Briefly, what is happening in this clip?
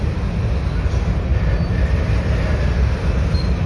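Covered hopper cars of a freight train rolling past close by, with a steady low rumble of wheels on rail.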